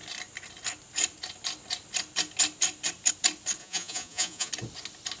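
Hand ratchet clicking in quick, even strokes, about four or five clicks a second, as a fastener is turned. The clicks are loudest in the middle and ease off a little near the end.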